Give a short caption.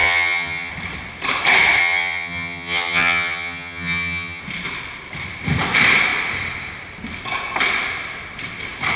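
Squash rally.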